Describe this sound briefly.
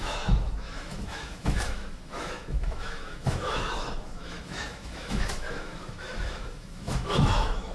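A man breathing hard and gasping while doing burpees.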